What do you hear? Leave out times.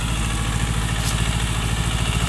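Diesel farm tractor engine running steadily under load as it pulls a loaded trolley through soft mud.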